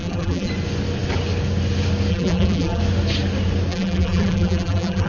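Steady low machinery hum with a couple of faint clicks: the background drone of a store's building equipment.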